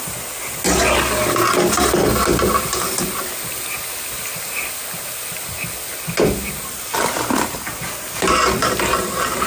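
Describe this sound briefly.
Oil sizzling as fritters deep-fry in an aluminium kadai, with scattered clinks and scrapes of a steel slotted spoon against the pan and a steel plate as the fried bhajia are lifted out.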